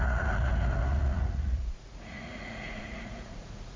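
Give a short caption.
A person breathing slowly and audibly while holding a yoga balance pose.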